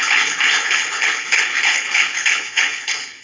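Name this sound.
applause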